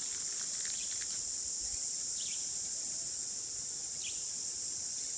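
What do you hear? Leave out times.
Steady high-pitched insect drone.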